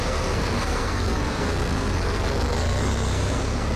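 BMW F800 motorcycle's parallel-twin engine running at a steady cruise while riding, with a constant low rumble and no change in revs.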